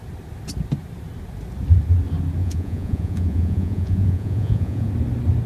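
Car engine and road noise heard from inside the cabin: a low steady drone that grows louder about one and a half seconds in, with a few faint clicks.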